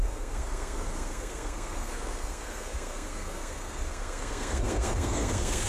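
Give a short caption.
Sea surf breaking and washing over the boulders of a rocky shoreline, with wind buffeting the microphone.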